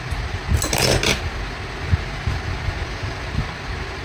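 Scissors snipping through acrylic crochet yarn about a second in, after a finishing chain stitch, over low rustling of hands handling the crochet piece.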